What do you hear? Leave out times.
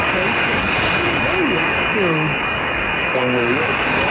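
Weak shortwave AM broadcast on 9570 kHz received by an RSPduo SDR through an MFJ end-fed wire antenna: loud hiss and static with a steady high whistle, and a voice only faintly audible beneath the noise. The signal barely rises above the noise, a sign that this antenna is doing poorly on this station.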